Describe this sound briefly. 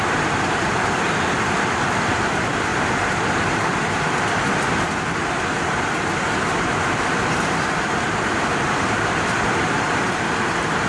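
Airbus A320 cabin noise in cruise: a steady rush of airflow and engine noise.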